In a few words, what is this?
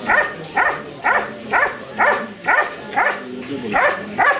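dog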